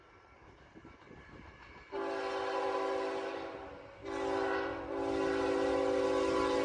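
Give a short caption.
Horn of a CSX diesel locomotive hauling a fast intermodal train.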